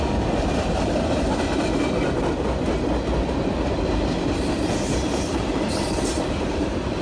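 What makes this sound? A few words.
freight train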